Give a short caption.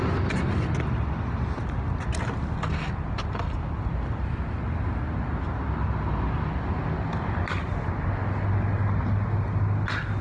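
Sharp clacks of a stunt scooter's deck and wheels striking pavement, six or so spread out.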